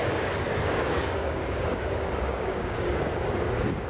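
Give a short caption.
Jet engines of an Airbus A330 passenger jet as it lands and rolls out along the runway.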